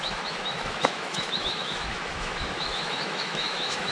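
Footsteps on a dirt forest trail, with a sharp click about a second in. A small bird chirps repeatedly in short high notes in the background.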